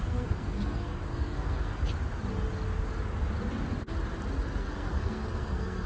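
Outdoor ambience: wind rumbling on the microphone, with a thin, steady, high insect trill above it.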